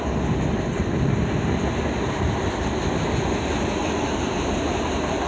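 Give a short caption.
Freight train boxcars rolling past.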